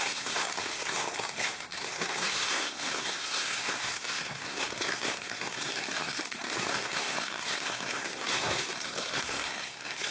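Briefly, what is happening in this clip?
Clear cellophane bag and the foil-wrapped chocolate eggs inside crinkling steadily as hands open the bag and tip the eggs out.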